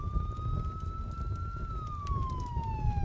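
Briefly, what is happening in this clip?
Emergency vehicle siren wailing.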